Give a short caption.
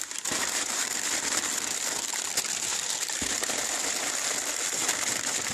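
Tissue packing paper being rummaged and crumpled by hand inside a cardboard box: a continuous, dense, crackling rustle.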